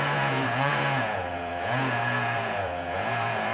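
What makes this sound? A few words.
chainsaw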